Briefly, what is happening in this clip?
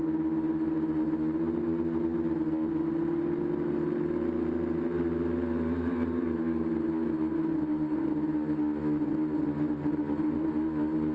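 Tricopter's three electric motors and propellers running in flight, heard from on board.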